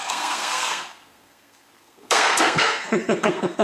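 Combat robot's electric motors whirring with a thin high whine for about a second. Then, about two seconds in, a loud crash as the wooden stool tips over onto the robot, followed by a fast run of knocks and clatters of wood against the robot's frame.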